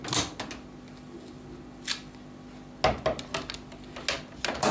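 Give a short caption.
Clicks and hard knocks as an electric hand mixer's beaters are taken out and the mixer is set down on a stainless steel counter.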